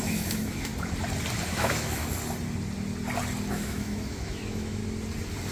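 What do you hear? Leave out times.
An engine running at a steady low hum throughout, with a few faint short noises over it.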